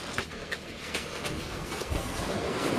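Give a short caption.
Surf washing up a pebble beach, swelling and easing.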